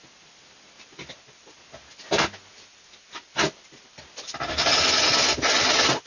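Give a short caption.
Small hand hacksaw cutting through plastic: two spells of fast sawing.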